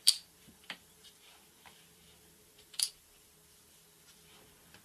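A few short, sharp light clicks over a faint steady hum, the loudest about three seconds in.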